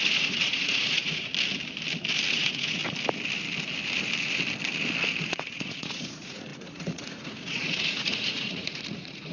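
Heavy rain hitting a car's windshield and roof, heard from inside the moving car as a steady hiss of drops. It eases briefly about six and a half seconds in, then picks up again.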